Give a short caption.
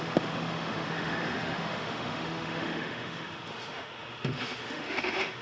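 A steady mechanical hum with a few light knocks.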